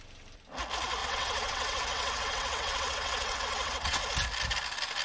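Electric starter of a 1960s Evinrude outboard motor cranking the engine, starting about half a second in, with a fast, even rhythm and a few louder knocks around three and a half seconds in. The motor is being jump-started off a car battery on starting fluid and has not caught.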